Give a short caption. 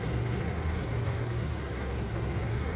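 Freshly rebuilt flathead V8 running at idle with the knock its owner is trying to trace; the noise is there with the clutch removed, so it does not come from the clutch.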